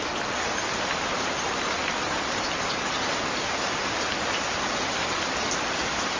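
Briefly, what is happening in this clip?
Steady rain: an even hiss with faint scattered ticks, unchanging throughout.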